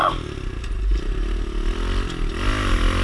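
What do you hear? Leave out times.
Kawasaki KLX110 pit bike's small single-cylinder four-stroke engine revving while riding.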